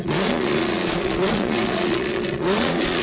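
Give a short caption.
Car engines revving in repeated blips, the pitch rising and falling with each blip.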